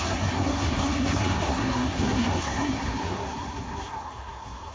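Indian Railways passenger train rushing past at speed, its wheels clattering over the rails. The noise fades over the last couple of seconds as the last coach goes by.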